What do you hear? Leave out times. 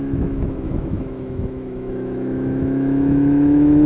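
1992 Honda CB750 Seven Fifty's carburetted inline-four on a stock exhaust with the mufflers removed, under way.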